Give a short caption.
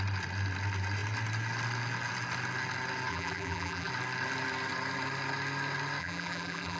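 Electric countertop blender with a glass jar running steadily, blending ice cubes, milk and mango pulp.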